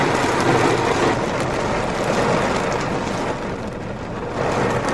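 Heavy rain beating on a car's roof and glass, heard from inside the cabin: a dense, steady hiss that eases a little partway through.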